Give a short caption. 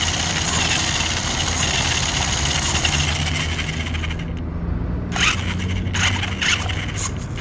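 Electric motor and gear train of a radio-controlled car whining as it drives over asphalt.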